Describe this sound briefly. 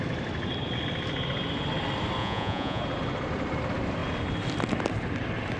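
Busy street traffic: a steady rumble of vehicles going by.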